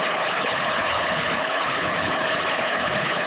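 KiHa 183 diesel railcar train running on the track: a steady rumble of engine and wheels on rail, with a steady hum running through it.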